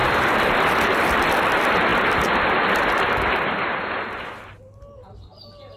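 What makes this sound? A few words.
hiss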